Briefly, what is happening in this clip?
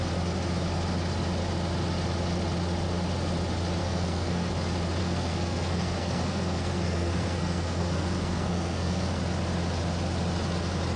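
Kubota combine harvester's diesel engine running steadily as the machine cuts rice, heard from the operator's seat as a loud, even drone that does not change.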